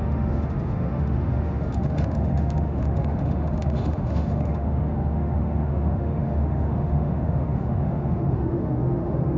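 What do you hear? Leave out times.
Steady vehicle noise: a continuous low rumble with a hiss over it.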